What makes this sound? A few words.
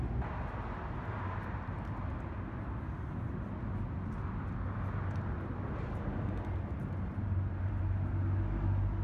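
vehicle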